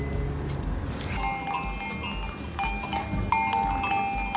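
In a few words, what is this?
sheep bell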